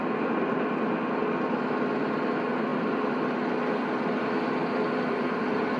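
Milling machine spindle running steadily with a fluted cutter skimming out the bore of an aluminium brake expander body: a constant machine hum with a few fixed tones and the hiss of the cut.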